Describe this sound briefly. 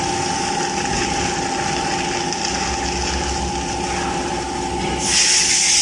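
Bubble film wrapping machine running: a steady high hiss with louder hissing surges now and then.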